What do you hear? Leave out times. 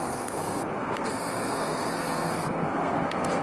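Steady outdoor background noise of a harbour, an even hiss with no clear single source.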